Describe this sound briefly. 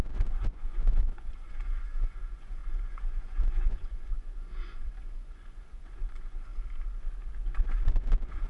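Wind buffeting the microphone of a fast-moving action camera as a deep, steady rumble.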